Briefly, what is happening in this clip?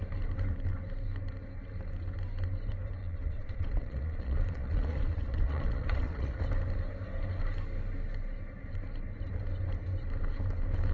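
Ford Sierra Cosworth 4x4's turbocharged four-cylinder engine driving the car at rally speed on a gravel road, heard from inside the cabin, with a heavy steady low rumble, tyre and gravel noise, and scattered sharp clicks.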